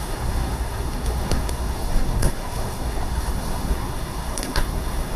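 A few scattered light clicks and taps of a plastic breadboard power-rail strip being handled between the fingers, over a low steady hum.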